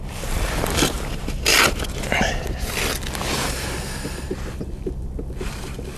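Handling noises of clothing and a buoyancy aid rustling as a phone is pulled out and fiddled with, with one louder short scraping rasp a little under two seconds in.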